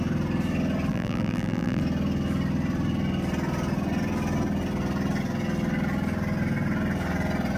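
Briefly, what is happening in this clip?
Motorized outrigger boat's engine running steadily.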